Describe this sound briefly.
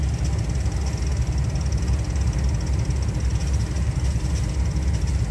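Diesel-electric locomotives running with a steady low rumble, under a faint high hiss.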